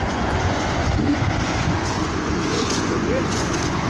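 Steady road traffic noise: cars passing on a highway, a constant wash of tyre and engine sound.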